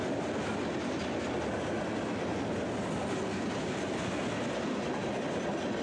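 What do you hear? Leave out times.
Freight cars of a mixed manifest train rolling steadily past at close range, steel wheels running on the rails without a break.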